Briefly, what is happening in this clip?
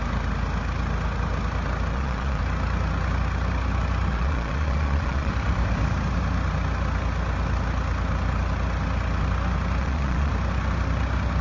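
NH Ghazi tractor's diesel engine running steadily under heavy load, driving a wheat thresher fed with damp wheat, with the thresher running alongside.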